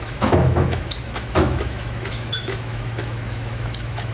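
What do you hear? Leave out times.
Chopsticks clicking and scraping against a plate of food, with a few louder bursts of eating noise, over a steady low hum.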